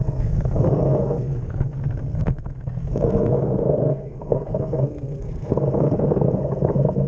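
Trek Stache 8 mountain bike rolling down a dirt trail: tyre and trail rumble with wind on the camera's microphone, and a strange, weird noise from the bike that swells three times, about half a second in, around the middle and near the end. It is the sign of the disc brakes acting up and stuttering.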